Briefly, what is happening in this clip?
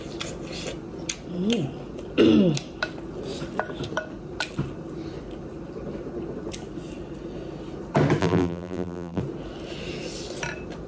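A wooden spoon knocking and scraping against a glass bowl of soup in irregular clicks, with close-up eating sounds between them, over a steady low hum.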